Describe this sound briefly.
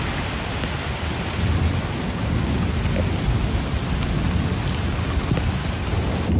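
Heavy rain falling steadily.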